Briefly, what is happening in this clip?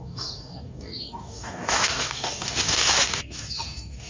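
Small birds chirping in short, scattered calls, over a faint steady high-pitched tone.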